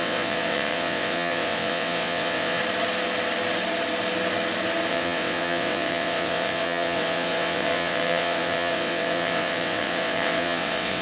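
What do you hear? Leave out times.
Tetras ultralight aircraft's engine and propeller running steadily in cruise flight: a constant drone of several steady tones over a rush of air noise.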